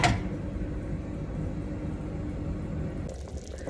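Soup broth simmering and bubbling in a pot, with a brief splash of a spatula stirring the liquid at the very start.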